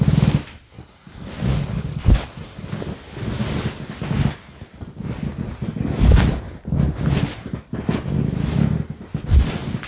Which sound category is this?
Sound effects > Objects / House appliances